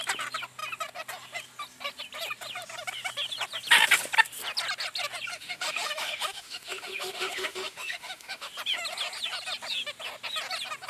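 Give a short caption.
A flock of hens clucking continuously while they peck and feed, with overlapping short calls.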